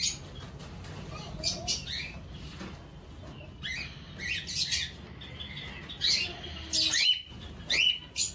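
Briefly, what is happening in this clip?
A flock of small aviary parrots, lovebirds loudest among them, chirping and chattering over one another.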